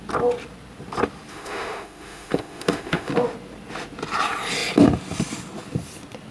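Pages of a hardcover book being turned, with soft paper rustles and small clicks, then a riffle of pages and one loud thump about four and a half seconds in as the heavy book is closed and laid down on a wooden table.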